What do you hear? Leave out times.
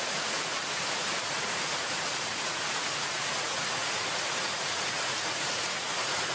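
Waterfall sound, a steady, even rush of falling water that is hissy and heavier in the highs than in the lows.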